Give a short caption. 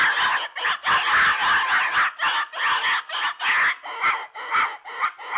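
Hand-held mouth call blown to imitate the squealing of a wild pig.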